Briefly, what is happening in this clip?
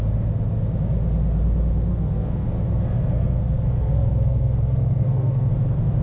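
Scania P410 truck's diesel engine running under way, heard from inside the cab: a steady low drone whose pitch shifts a few times.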